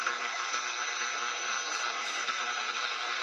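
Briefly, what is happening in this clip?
Icom IC-R71E receiver's speaker in AM mode at 390 kHz, giving out steady buzzing interference noise laced with many fixed hum tones.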